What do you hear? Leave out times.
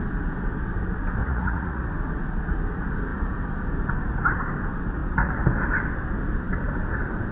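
Steady low outdoor rumble with no clear pitch.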